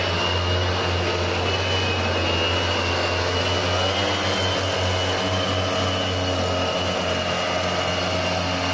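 Backpack motorized mist blower sprayers running steadily while spraying disinfectant: small two-stroke engines droning with a steady high whine from the blower.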